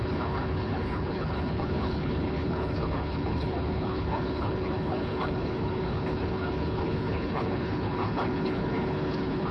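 An airliner's jet engines heard inside the cabin during the climb after takeoff: loud, steady engine noise with a few constant tones running through it.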